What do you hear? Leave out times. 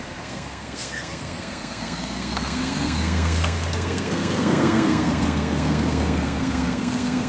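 Garbage truck's diesel engine.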